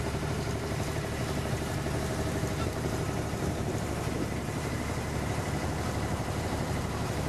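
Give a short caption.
Engine of a small open passenger water-taxi boat (abra) running steadily under way, a constant low drone, with wind rushing over the microphone and water noise.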